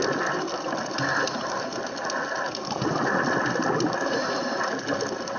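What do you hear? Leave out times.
Underwater sound on a scuba dive: a steady hiss and rumble.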